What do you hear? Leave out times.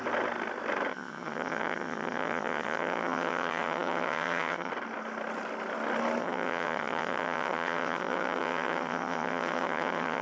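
Yamaha Fazer YS250 motorcycle's single-cylinder four-stroke engine running while riding, mixed with wind and road noise.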